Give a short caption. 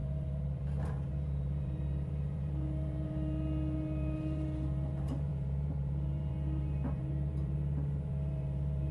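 Cat 262D skid steer's diesel engine running steadily.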